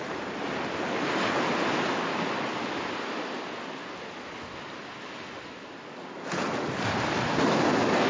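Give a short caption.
Sea waves washing onto a shore.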